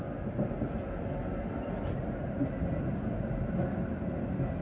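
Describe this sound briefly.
Tram running along street track.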